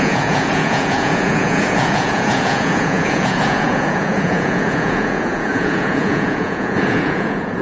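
Moscow Metro train pulling out of the platform and running into the tunnel: loud, steady wheel-and-rail noise that eases off a little near the end.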